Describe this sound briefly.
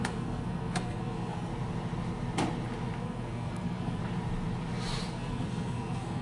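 Steady low hum of a running kitchen appliance, with a few sharp clicks and taps as plastic food containers and a spoon are handled on the counter.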